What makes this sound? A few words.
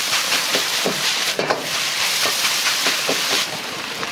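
wok frying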